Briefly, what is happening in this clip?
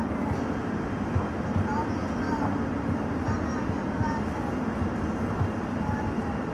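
Light rail train running through an underground station and tunnel, heard from inside the front car: a steady rumble with scattered wheel and track clicks.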